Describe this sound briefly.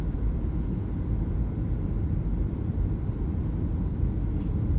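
Jet airliner cabin noise on descent with flaps extended: a steady low rumble of engines and airflow, with a faint steady whine above it.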